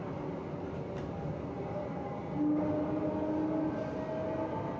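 Metro train running, heard from inside the coach: a steady, even running noise of the wheels and drive. About two and a half seconds in, a steady tone comes in for a second or two over the running noise.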